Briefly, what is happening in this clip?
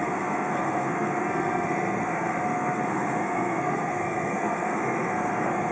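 Cabin noise of a Boeing 777-200 taxiing, heard from a window seat over the wing: a steady engine hum with a steady whine on top.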